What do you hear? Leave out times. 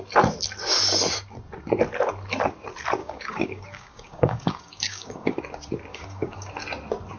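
Close-miked slurping and chewing of squid ink spaghetti: wet mouth smacks and clicks throughout.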